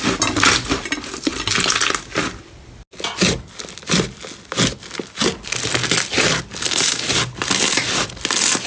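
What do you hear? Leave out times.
Hands squishing and kneading slime, a dense, irregular run of crackling, sticky pops.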